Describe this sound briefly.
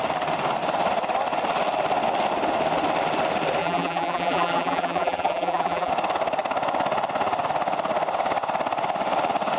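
U.S. Coast Guard MH-60 Jayhawk helicopter running on the ground with its rotors turning: a loud, steady, rapid chop of the blades over a high, even turbine whine.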